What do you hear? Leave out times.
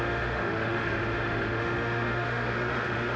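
Flat-track racing motorcycle engine at race speed, heard from a camera mounted on the bike.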